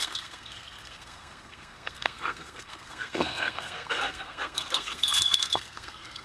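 Dogs panting and whimpering against a chain-link fence, with two short bursts of the wire fence rattling and ringing, one just after the start and one about five and a half seconds in.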